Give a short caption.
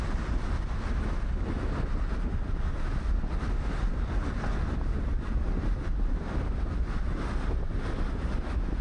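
Car driving.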